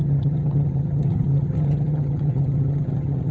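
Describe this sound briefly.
Car engine and road noise heard from inside the moving car.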